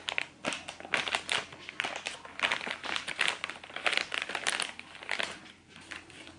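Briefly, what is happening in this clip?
Dreamies cat-treat pouches, foil-lined plastic, crinkling as they are handled.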